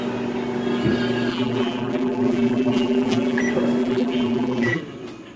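Samsung microwave oven running with a steady hum while a bag of popcorn cooks, with scattered pops of the kernels. Two short beeps from the control panel, about three and four and a half seconds in; after the second the hum winds down as the oven is stopped.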